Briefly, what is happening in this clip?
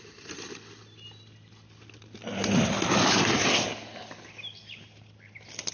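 Rustling and crackling of brush and leaves as someone searches through the vegetation for a stick.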